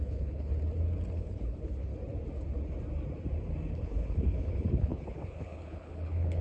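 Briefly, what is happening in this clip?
Low, gusting rumble of wind buffeting the microphone, over a faint murmur of people in the open.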